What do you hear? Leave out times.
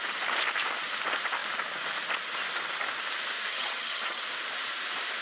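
Water rushing along the hull of a small ferry boat under way in choppy river water.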